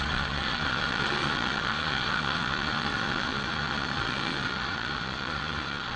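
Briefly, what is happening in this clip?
Kawasaki Ninja 300 parallel-twin engine running at a steady cruising speed, mixed with wind rushing over the microphone.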